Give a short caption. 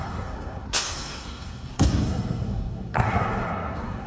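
Honor guard drill.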